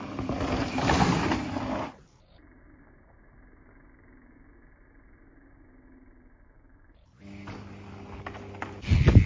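Mountain bike riding on a dirt trail: a rush of tyre and wind noise that swells to a peak about a second in, with a steady low hum beneath it. It then drops to a much quieter stretch, and the rush returns near the end.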